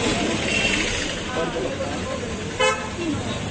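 Busy street with background voices and traffic noise, and a short vehicle horn toot about two and a half seconds in.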